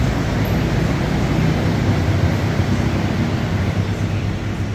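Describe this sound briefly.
A car running.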